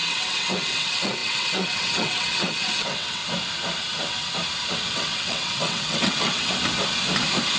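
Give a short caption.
Saddle-tank steam locomotive standing with a steady hiss of steam.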